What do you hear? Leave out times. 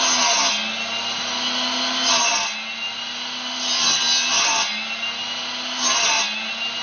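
Electric mitre saw running while its spinning blade bites into a hand-held wood log, shaving it down.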